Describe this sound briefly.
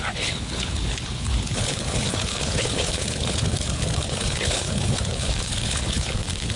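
Wood fire crackling under a wok of chicken simmering in broth: a steady hiss with many sharp pops.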